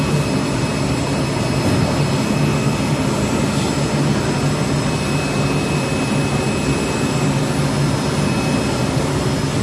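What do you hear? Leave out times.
CNC knife cutting machine working on polyester fibre acoustic board: a steady low machine hum throughout.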